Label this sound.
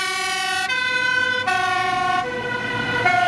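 siren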